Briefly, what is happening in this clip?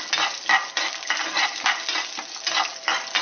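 Cashew nuts frying in ghee in a kadai, stirred with a spoon: a steady sizzle with frequent clicks and scrapes of the spoon and nuts against the pan.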